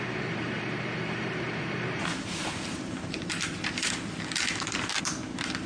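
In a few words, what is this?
microwave oven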